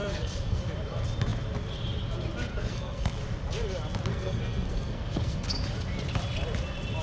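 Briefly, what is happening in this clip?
A basketball bouncing on a hard outdoor court during a pickup game, with sharp bounces at irregular intervals rather than a steady dribble.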